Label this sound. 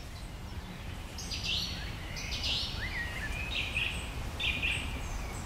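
birds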